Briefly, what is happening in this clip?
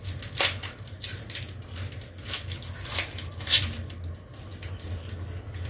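Dry, papery onion skins being peeled and torn off small onions with a kitchen knife, in irregular crackling rustles, with light taps of onion and knife on a wooden cutting board. A low steady hum runs underneath.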